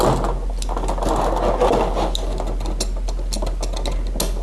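Clear plastic blister packaging crackling and clicking as hands pick tape off it, with a few sharper clicks standing out, the loudest near the end.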